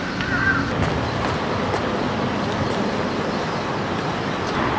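Steady outdoor background noise: an even hiss with no rhythm or pitch, with a few short chirps in the first second and a brief steady tone near the end.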